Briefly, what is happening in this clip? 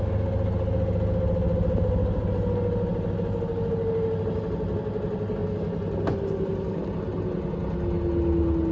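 LG 7 kg front-loading washing machine in its interim spin, with a slightly unbalanced load. The drum runs with a steady low hum.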